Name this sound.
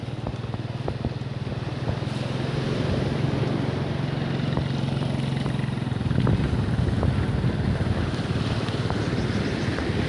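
engine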